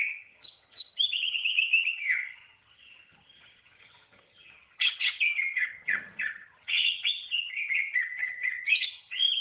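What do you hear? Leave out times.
Male green leafbird (cucak ijo) singing.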